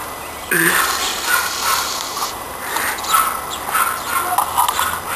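A man retching once, a short throaty heave about half a second in, from a stomach overfilled with cola; then only a faint outdoor background.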